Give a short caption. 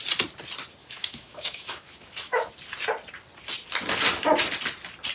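German shepherd puppies eating soft wet food: faint, rapid wet smacking and lapping.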